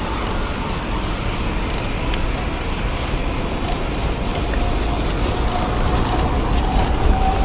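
Riding noise from an electric bicycle in motion: steady wind and road rumble, growing heavier in the second half, with a faint steady whine that gets louder toward the end.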